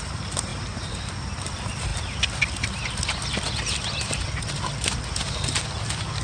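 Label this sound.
horse hooves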